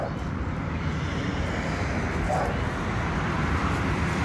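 Steady low background rumble, with two faint short squeaks, one near the start and one about two and a half seconds in.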